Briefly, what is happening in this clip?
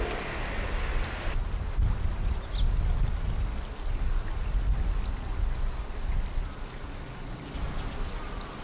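Common kingfisher calls.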